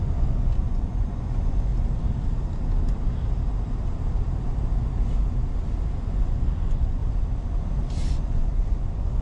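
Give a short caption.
Inside the cab of a 2023 Ford Super Duty pickup on the move: a steady low rumble of engine and tyre noise.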